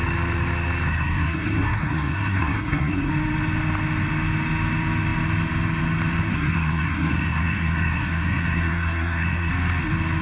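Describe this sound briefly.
Open-wheel race car's engine running hard at speed, heard from the cockpit with wind rush. Its pitch climbs slowly and jumps abruptly a few times as the driver changes gear.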